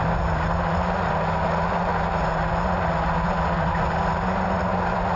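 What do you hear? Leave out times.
Blade 350QX quadcopter's electric motors and propellers buzzing steadily in flight, heard close up from its onboard camera, the pitch wavering slightly as the motors adjust.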